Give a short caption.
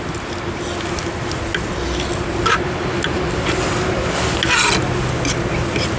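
Handling noises: scattered light clicks and knocks.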